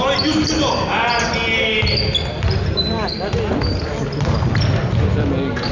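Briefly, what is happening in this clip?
Basketball dribbled on a wooden gym court, a run of thumps, with short high squeaks of sneakers on the floor and voices calling out.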